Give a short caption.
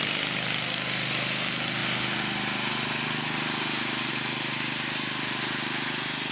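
Riding lawn mower's engine running steadily as it drives along, a constant drone with a broad hiss over it.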